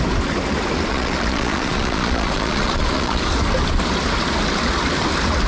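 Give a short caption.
Small spring-fed mountain creek running and trickling over mossy rocks in a steady, even rush of water.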